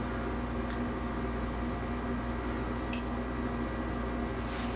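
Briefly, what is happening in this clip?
Steady machine hum holding several fixed tones. Over it, faint brief scratches from a comb drawn through pomaded hair.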